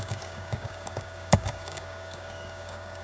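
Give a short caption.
Typing on a computer keyboard: runs of rapid keystrokes broken by short pauses, over a steady background hum.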